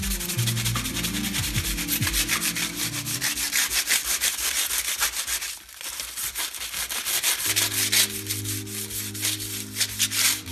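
Crumpled aluminium foil wetted with Diet Coke scrubbed rapidly back and forth along a chrome motorcycle fork stanchion, a dense scratchy rubbing that lifts rust and grime off the chrome. The scrubbing stops briefly about halfway through, then starts again.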